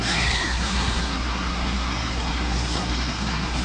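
Steady low outdoor rumble and hiss, like distant road traffic and wind, with a short falling higher-pitched sound near the start.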